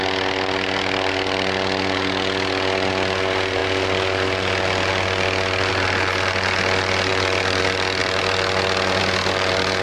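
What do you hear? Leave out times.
Helicopter approaching, its rotor and engine drone growing steadily louder as it closes in overhead.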